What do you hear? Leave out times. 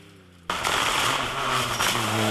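Rally cars driven hard past on a special stage, engines revving high and dropping again and again with gear changes and lifts. The sound comes in several separate passes, each cut off suddenly.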